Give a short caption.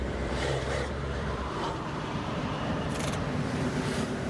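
Scania 164L 580's V8 diesel with open exhaust pipes pulling on the road, heard from the cab.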